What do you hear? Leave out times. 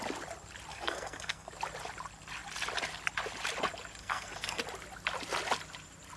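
Feet wading through shallow floodwater among weeds: irregular sloshing and splashing with each step.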